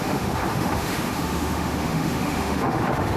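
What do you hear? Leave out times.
Gale-force wind buffeting the microphone on a ferry's open deck, with louder gusts several times, over a steady low rumble.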